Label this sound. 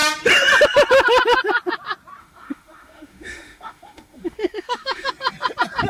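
air horn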